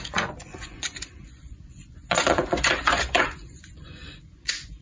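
Hands handling a wire on a workbench: a few light clicks and taps, with a longer burst of rustling and clatter about two and a half seconds in.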